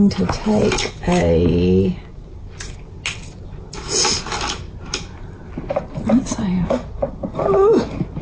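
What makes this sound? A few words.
heat gun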